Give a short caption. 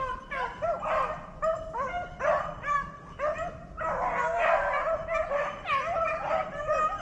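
A pack of beagles baying and yipping without a break, several voices overlapping: the hounds running a swamp rabbit's trail.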